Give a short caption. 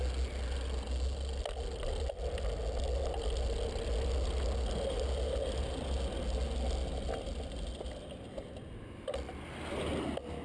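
Wind and rolling road noise on a bicycle-mounted camera, a steady low rumble with frequent sharp clicks and rattles as it goes over bumps.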